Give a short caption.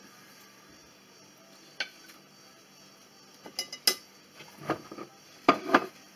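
Kitchenware clinking and knocking as a strainer, pitcher and plate are handled on the worktop. There are a few scattered knocks.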